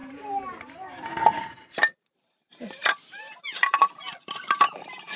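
Voices, with sharp clicks and clinks scattered among them; a brief silent gap just before the middle.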